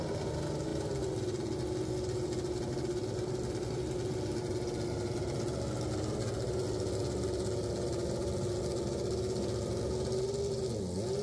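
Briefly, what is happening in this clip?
Classic Benetton Formula One car's Ford V8 engine running at a steady idle after start-up, its pitch shifting a few times, with a few sharp cracks about a quarter and half way through.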